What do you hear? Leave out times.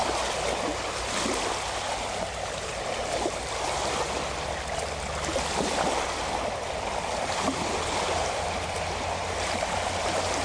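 Small waves lapping along the shore of a calm sea, the water sound swelling and ebbing irregularly, with a low steady hum beneath.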